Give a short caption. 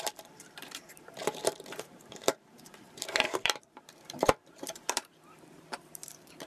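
Plastic drawer organizer trays, cables and chargers being handled and set down in a wooden drawer: an irregular clatter of small knocks and rattles of hard plastic and metal.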